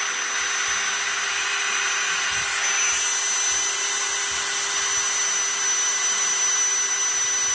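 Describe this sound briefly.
Cordless drill boring a roughly 6 mm hole through an aluminium seat post.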